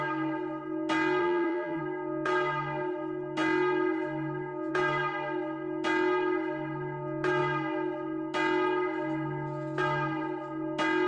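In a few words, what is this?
church bell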